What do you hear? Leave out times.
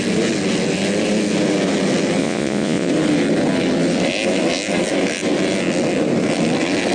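Several modified 125cc four-stroke underbone motorcycle engines revving hard in a race, their pitches overlapping and rising and falling as the riders work the throttles.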